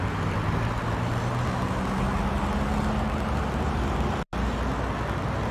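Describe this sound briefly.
Cars passing on a road.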